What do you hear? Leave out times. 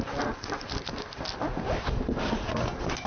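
Hands handling a printed plastic sign-face sheet on a worktable: rustling and crinkling of the sheet with many scattered taps and clicks.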